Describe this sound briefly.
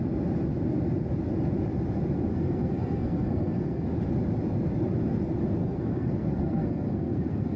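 Steady low rumble of ocean surf and wind at a rocky shoreline, unbroken throughout.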